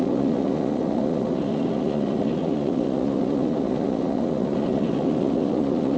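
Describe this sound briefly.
Steady drone of a Bell UH-1 Huey helicopter's turbine and rotor drive heard from inside the cockpit, holding an even pitch and level throughout.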